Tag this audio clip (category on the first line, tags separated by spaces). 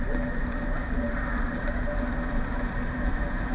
Soundscapes > Nature
nature weather-data soundscape modified-soundscape natural-soundscape raspberry-pi field-recording data-to-sound phenological-recording artistic-intervention